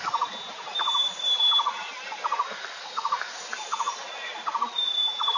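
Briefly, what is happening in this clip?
Birds calling.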